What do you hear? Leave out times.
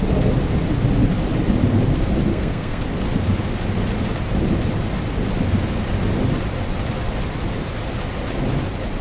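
Steady rain falling and splashing on a wet surface. It is a continuous hiss with a heavier low-pitched patter that swells slightly now and then.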